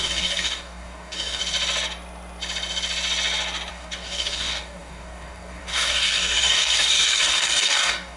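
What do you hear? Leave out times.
Small round-nose scraper cutting a spinning wooden bottle blank on a wood lathe.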